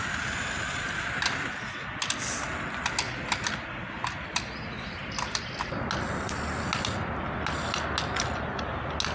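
Irregular sharp plastic clicks from a toy remote-control front loader being handled, coming faster and louder from about six seconds in.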